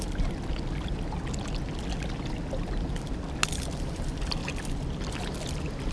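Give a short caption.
Steady low rush of water and wind at a rocky river edge, with a few sharp clicks and knocks as a caught flathead is handled and a lure is worked out of its mouth with pliers.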